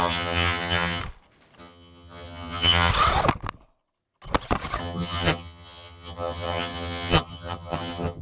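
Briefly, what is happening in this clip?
Traxxas E-Revo VXL brushless electric RC truck being driven, heard from on board.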